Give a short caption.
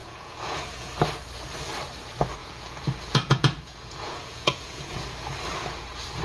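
Wooden spoon stirring chopped vegetables and browned beef in a stainless steel stockpot, scraping and knocking against the pot over a steady sizzle.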